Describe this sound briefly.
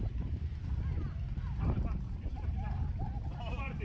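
Wind buffeting the microphone, a continuous low rumble, with scattered chatter of people walking close by.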